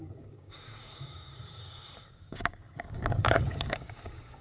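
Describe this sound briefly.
Scuba diver's breathing through a regulator, heard underwater.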